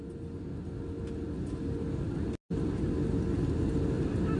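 Airbus A320 cabin noise in flight: a steady low rumble of the engines and airflow with a faint constant hum, the sound cutting out for a split second about two and a half seconds in.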